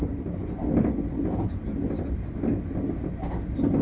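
Tobu 60000 series electric train running, heard from inside the front car: a steady rumble of wheels on rails with a low hum and repeated knocks about once a second as the wheels pass over rail joints.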